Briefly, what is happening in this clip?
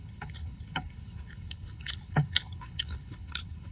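A person eating rice noodle soup, chewing with scattered sharp clicks and taps of chopsticks and a metal spoon against a metal tray.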